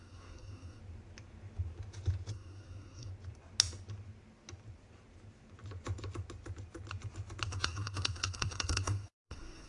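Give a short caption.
Light, sharp clicks and taps of a metal stabilizer wire being fitted into the clips of an IBM Model F keyboard's plastic key-housing plate.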